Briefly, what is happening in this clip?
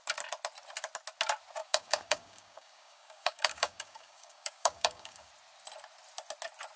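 Club hammer striking a steel chisel, chipping away pebbledash render and brick from a house wall. Runs of quick, sharp blows with short pauses between them.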